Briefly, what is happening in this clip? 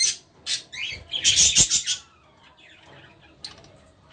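Several Fischer's lovebirds calling: scattered short, sharp chirps and squawks throughout.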